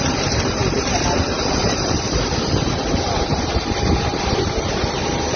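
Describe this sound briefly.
Wind buffeting a phone microphone on an airport apron, making a constant fluctuating rumble, with indistinct voices of people talking.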